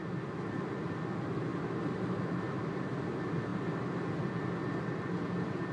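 Steady car noise heard from inside the cabin, an even rumble and hiss with no changes.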